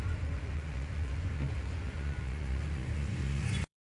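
Car in heavy rain heard from inside the cabin: a steady low rumble with the hiss of rain on the windshield and body. It cuts off suddenly near the end.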